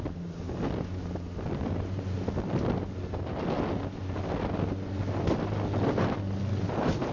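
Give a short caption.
Albatross speedboat's Coventry Climax engine with twin Weber carburettors running at speed, a steady drone under heavy wind on the microphone and the hull slapping and spraying through chop.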